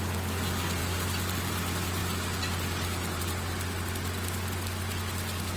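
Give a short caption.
Farmall 1066 tractor engine running steadily while pulling a rotary mower through tall grass, a low even drone that fades slightly as the tractor moves away.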